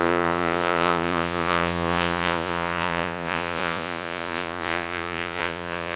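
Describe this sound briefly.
Hawker Fury ISS fighter's Bristol Centaurus 18-cylinder sleeve-valve radial engine running in flight, its note shifting in pitch as the aircraft manoeuvres overhead.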